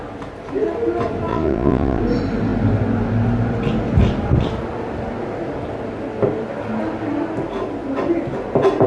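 A kitchen knife scraping and tapping against a plastic cutting board while a sardine's guts are scraped out, with a few sharp knife clicks, most of them near the end. A quiet voice is heard under it.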